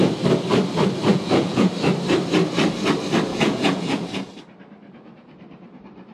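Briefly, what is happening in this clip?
Steam locomotive working hard, its exhaust beating in a quick, even chuff.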